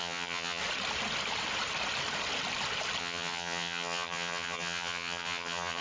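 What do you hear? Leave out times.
Small stream running steadily down a short rocky cascade, water trickling over stones.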